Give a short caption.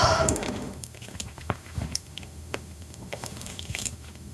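Close-miked eating: a few louder wet mouth sounds.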